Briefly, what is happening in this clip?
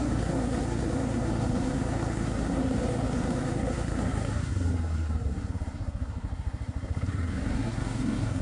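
Four-wheeler (ATV) engine running steadily under way.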